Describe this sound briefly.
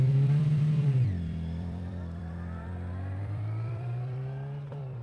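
Yamaha YZF-R6's inline-four engine heard through its stock muffler with the exhaust valve closed.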